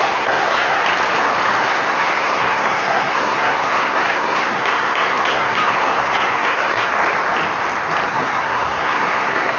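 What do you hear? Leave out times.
Audience applauding after a piano piece.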